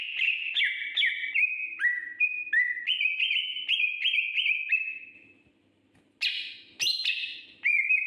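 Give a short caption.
Caged cucak ijo (greater green leafbird) singing.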